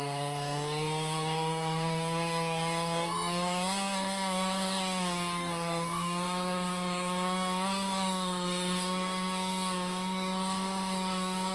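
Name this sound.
chainsaw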